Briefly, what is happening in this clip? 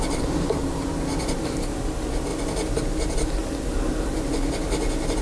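Caran d'Ache Luminance coloured pencil shading on paper: soft scratching strokes that swell and fade irregularly as the pencil is worked back and forth.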